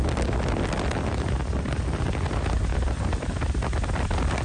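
Wind rushing over the microphone and road noise from a moving car in rain, with a low rumble and many sharp raindrop ticks scattered through it.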